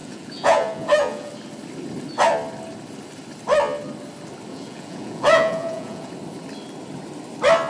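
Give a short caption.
Small dog barking in short, sharp barks.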